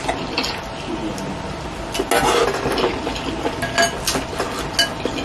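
A wooden spoon and plastic fork clinking against a glass bowl of ramen noodles: a few sharp clicks, the loudest about two seconds in, with lighter taps over the next few seconds.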